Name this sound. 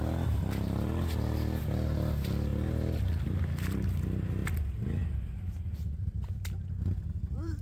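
ATV engine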